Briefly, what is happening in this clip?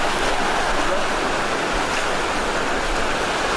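Surf washing up on a sandy beach: a steady rushing noise that swells and eases.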